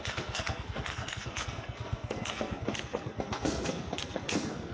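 Heavy, random gunfire: a string of sharp shots, about three a second and irregularly spaced, over a low steady throb.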